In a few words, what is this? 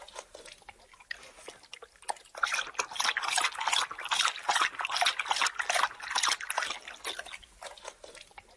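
dog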